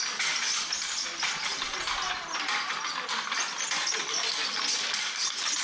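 Wooden silk handlooms clattering: a rapid, irregular run of wooden knocks and clacks from the beaters and shuttles of looms at work.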